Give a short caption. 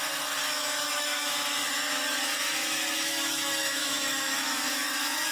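DJI Mavic Pro quadcopter with propeller cages fitted, hovering: a loud whine from its four motors and propellers, many tones held steady with slight wavering in pitch as it holds position. The small caged props make the motors spin too fast and work very hard, and the owner says it doesn't sound right.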